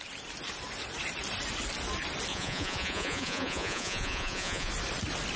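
Warthog piglets grazing: a steady crackling rustle of dry grass being cropped, with many small ticks.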